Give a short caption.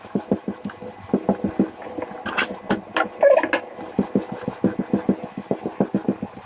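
Paratha cooking in ghee in a nonstick frying pan: a steady run of small crackles and rubbing as it is pressed down and worked in the pan, with a few louder knocks of utensils against the pan.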